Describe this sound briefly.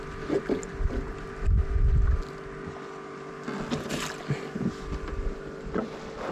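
Handling noise on a small boat as a caught fish is put into a mesh keep net hung over the side: scattered knocks and low thuds.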